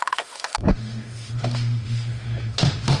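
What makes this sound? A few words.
hammer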